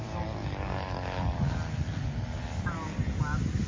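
Twin electric motors and propellers of a large radio-controlled Twin Otter model airplane in flight, heard as an uneven low rumble, with a voice in the background.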